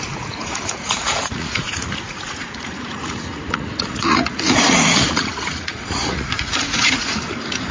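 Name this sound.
fish splash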